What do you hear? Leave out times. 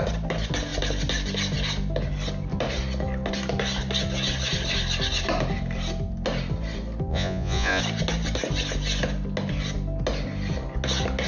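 A metal spoon stirring and scraping thick hummus around a stainless steel pot, with frequent clinks of the spoon against the pot's side.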